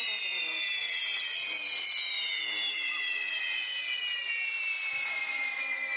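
Whistling fireworks on a castillo fireworks tower: several whistles sound together and slide slowly down in pitch, over light crackling.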